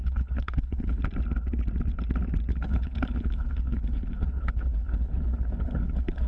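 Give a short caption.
Steady rumble and wind buffeting on an action camera's microphone while riding a mountain bike down a snowy forest trail.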